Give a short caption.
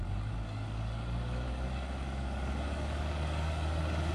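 Diesel farm tractor engine pulling a loaded trolley, running steadily.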